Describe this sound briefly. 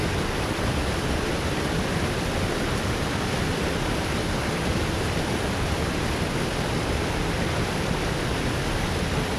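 Water rushing steadily down a concrete spillway and churning into a foaming pool below.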